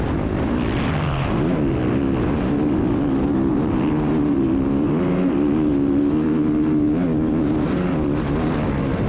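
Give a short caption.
Enduro race motorcycle engine running hard, recorded from on the bike, its pitch rising and falling again and again with the throttle, over a steady rush of wind and noise.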